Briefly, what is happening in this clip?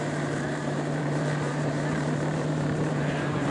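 Motorboat running at speed on open sea: a steady engine drone under the loud rush of water along the hull.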